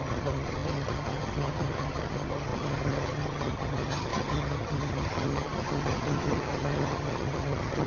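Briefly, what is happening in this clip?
NYC Subway 3 train heard from inside a car, gathering speed out of a station on elevated track: a steady wheel-on-rail rumble with continual clickety-clack over the rail joints.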